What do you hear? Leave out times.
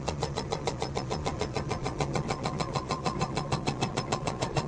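JCB 3DX backhoe loader's diesel engine running.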